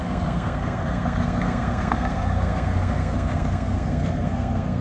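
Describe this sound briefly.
Diesel engine of a bobtail semi tractor running as the truck pulls past close by, a loud low rumble.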